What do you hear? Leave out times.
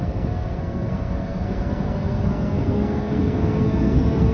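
2000 Honda CBR929RR Fireblade's inline-four engine through an Erion Racing full exhaust, pulling up from low revs and accelerating through the gears.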